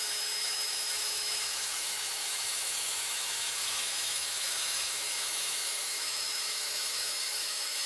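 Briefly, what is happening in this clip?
Corded circular saw running steadily with a constant whine as it cuts through the van's wooden floor, the blade set shallow so it cuts only the wood and not the metal beneath.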